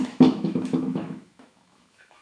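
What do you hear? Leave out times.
Hollow plastic dog toy knocked about on a wooden floor.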